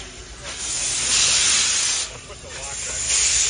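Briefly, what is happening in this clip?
Small narrow-gauge steam locomotive, a 1907 Baldwin, working with repeated hissing chuffs of exhaust steam.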